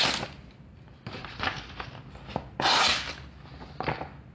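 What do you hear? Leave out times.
Ganzo F758 knife's 440C steel blade slicing through a sheet of paper.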